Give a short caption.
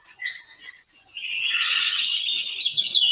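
Woodland songbirds singing together: many overlapping songs, trills and chirps, continuous and dense.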